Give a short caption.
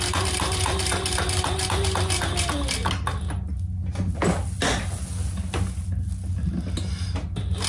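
Sewing machine stitching a small box through thick quilted layers in three short runs: rapid needle strokes with a motor whine that winds down each time the machine stops for the fabric to be turned. A sharp click comes between the first two runs, and a steady low hum lies underneath.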